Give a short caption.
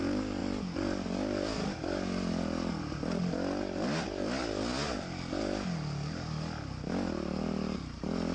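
Motocross dirt bike engine being ridden hard, revving up and dropping off again and again as the throttle is worked. Frequent clattering knocks run through it.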